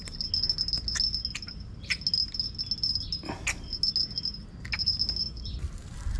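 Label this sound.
insects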